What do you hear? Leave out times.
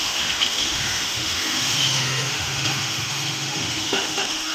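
Chicken pieces frying in ghee in a wok: a steady sizzle, with a few light knocks of the spatula against the pan.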